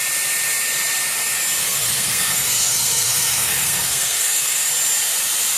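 Dyson Airwrap blowing air through its 30 mm curling barrel as a strand of hair is wound onto it: a steady rush of air with a thin, high motor whine running through it.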